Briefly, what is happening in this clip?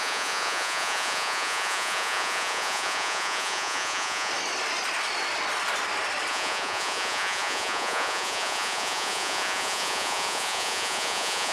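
Big Thunder Mountain Railroad mine-train roller coaster running on its track: a steady, loud rattle and clatter of the cars and wheels.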